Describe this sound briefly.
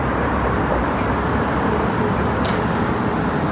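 Steady hum of road traffic, with a few faint, brief high chirps here and there.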